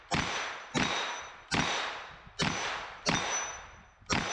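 Six .40 S&W shots (Fiocchi 170-grain FMJ) fired from a Ruger PC40 carbine, a bit under a second apart, each followed by the ringing clang of the AR-500 steel plate being hit.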